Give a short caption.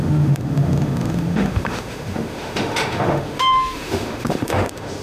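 Otis Series 1 hydraulic elevator heard from inside the cab.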